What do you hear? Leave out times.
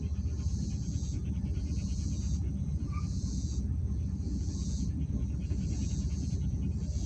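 Truck engine idling with a steady low rumble.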